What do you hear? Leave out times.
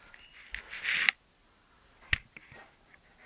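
A person blowing over a jar of melted paraffin to cool and set it.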